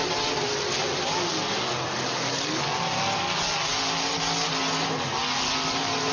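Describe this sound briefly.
Several demolition derby cars' engines revving, their pitch rising and falling over and over, over a steady noisy din.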